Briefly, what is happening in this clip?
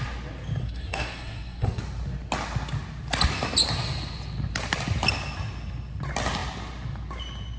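Badminton rally: sharp cracks of rackets striking a shuttlecock at irregular intervals, mixed with short squeaks of sneakers on the gym floor, echoing in a large hall.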